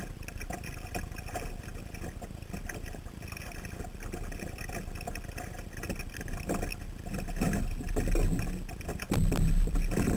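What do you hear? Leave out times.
Water washing against a Sunfish sailboat's hull under way, a steady low rumble as heard through a waterproof camera housing mounted on the boat. A few louder thumps and splashes break in.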